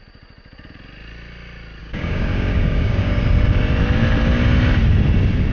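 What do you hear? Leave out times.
Motorcycle engine running quietly at low throttle.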